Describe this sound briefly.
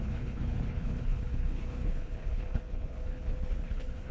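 Inside a moving bus.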